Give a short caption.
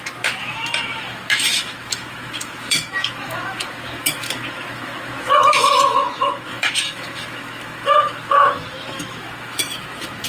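A spoon and fork clink and scrape against a ceramic plate in many light, irregular clicks.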